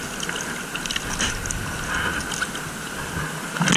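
Shallow sea water moving around the camera at the surface, with faint scattered ticks, then about four seconds in a single loud splash as water slops over the camera.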